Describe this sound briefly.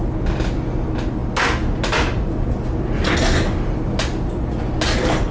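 Several knocks and clicks of objects being handled and set down on a desk, spaced irregularly.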